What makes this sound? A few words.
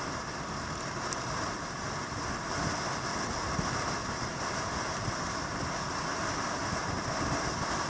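motorcycle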